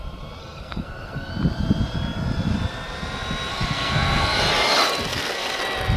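Brushless motor of a 1:6 RC car on a 4S LiPo (2250KV motor, 18-tooth pinion): a high whine rising in pitch as the car accelerates. It is loudest about four and a half seconds in, with a rush of tyre noise as it passes close, then drops slightly in pitch and fades.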